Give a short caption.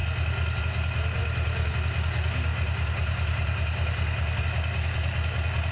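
Scania truck engine idling steadily through an open (straight-through) exhaust, heard right at the tailpipe as an even, rapid pulsing.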